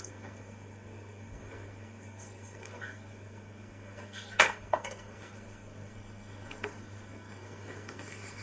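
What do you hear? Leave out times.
Wooden spatula stirring a wet gravy in a metal pan, with light scrapes and clicks against the pan.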